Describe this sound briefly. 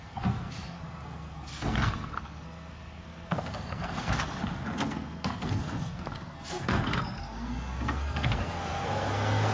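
Mack LR garbage truck with a McNeilus body and Curotto-Can arm at work. The engine revs up and settles, and a steady whine later slides down in pitch.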